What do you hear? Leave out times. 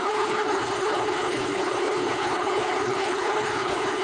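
8mm film projector running: a steady mechanical whir and hum from its motor and film transport.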